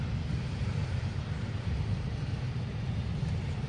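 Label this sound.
freight train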